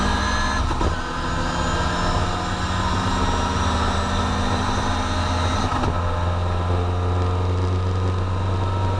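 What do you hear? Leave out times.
Triumph TR4 race car's four-cylinder engine heard from inside the cockpit, running hard at racing speed.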